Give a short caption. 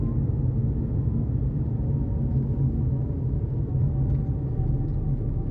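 Car driving along a village road, heard from inside the cabin: a steady low engine hum and tyre rumble.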